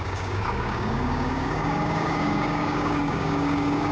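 Heavy diesel engine of construction machinery running; its revs rise about a second in and then hold steady at a higher pitch.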